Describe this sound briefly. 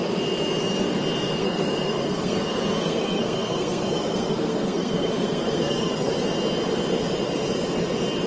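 Twin rear-mounted turbofan engines of a business jet running at low taxi power: a steady jet noise with a high whine held throughout.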